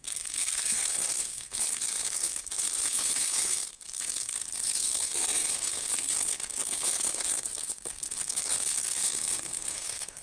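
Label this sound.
plastic wrap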